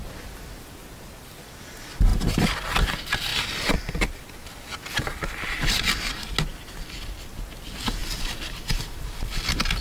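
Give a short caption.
Hands handling an index card and lace trim on a wooden tabletop.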